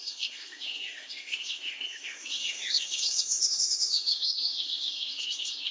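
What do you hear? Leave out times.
Birds chirping and singing.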